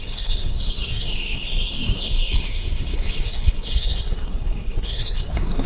ex Soviet military base, Vogelsang - ambience after light rain
Garnison Vogelsang, ex Soviet base, on the balcony of former cinema/theater, raindrops, birds, insects
(SD702, MKH8020)